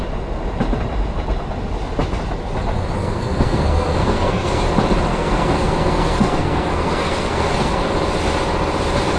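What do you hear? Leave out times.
Running sound inside a KiHa 40 diesel railcar: a steady rumble with repeated sharp clacks of the wheels over rail joints.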